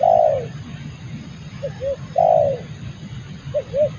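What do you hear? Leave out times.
Spotted dove cooing.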